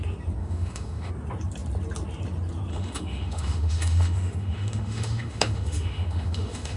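Eating sounds: methi parathas being torn by hand and dipped into aloo sabji, with chewing and small mouth clicks and crackles, over a steady low hum.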